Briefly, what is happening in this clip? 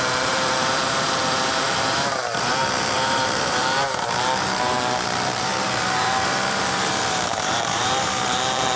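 Two-stroke chainsaw cutting into a mahogany log at high revs.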